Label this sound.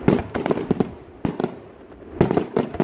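fireworks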